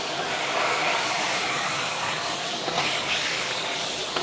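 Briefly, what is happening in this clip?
Shop vac running steadily, a rushing hiss of motor and suction as it vacuums up dirt and dust.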